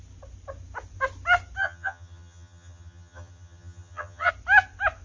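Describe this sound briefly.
Newborn miniature schnauzer puppy crying.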